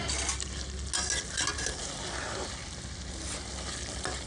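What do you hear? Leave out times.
Metal spatula scraping and knocking against a metal kadai as a fish and radish curry is stirred.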